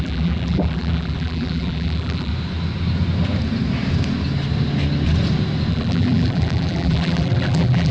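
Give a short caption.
Steady low rumble of a bus's engine and tyres on a wet road, heard from inside the cabin, with scattered light rattles and clicks.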